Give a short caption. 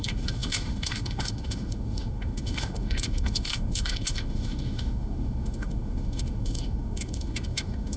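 A chocolate-coated protein bar being handled and eaten: scattered crackles of its plastic wrapper and chewing, over a steady low hum.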